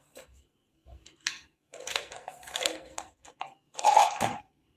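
Crunchy, rustling handling noise in several short bursts, loudest a little past three and a half seconds in, with a brief one near the end.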